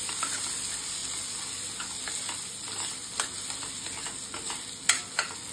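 Thick green masala paste of ground peanuts, green chillies and garlic sizzling in hot oil in a steel kadhai, being fried until the oil separates. A steel spoon stirring it scrapes and clicks against the pan now and then, with one sharper clack about four and a half seconds in.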